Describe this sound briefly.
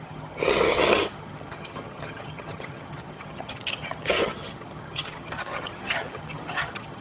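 A person eating udon noodles in a creamy, spicy kimchi sauce.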